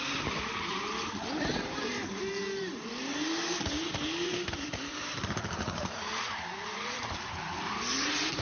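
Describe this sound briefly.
Ford Sierra drift car with a BMW three-litre turbo engine, revving up and down over and over as it drifts, its tyres squealing and spinning.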